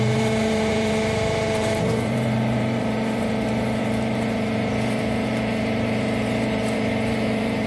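Rag baler machine running with a steady mechanical hum; about two seconds in the hum changes as some of its tones drop out, then it runs on steadily.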